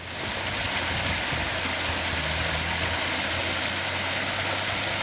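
A steady rushing hiss with a faint low hum under it, starting just after the beginning and holding level.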